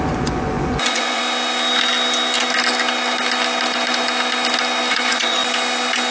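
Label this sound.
wire handling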